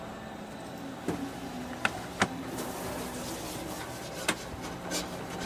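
Kitchen background hum with a few sharp clinks and knocks of utensils on stainless steel, the two loudest close together about one and a half seconds in and another near the end.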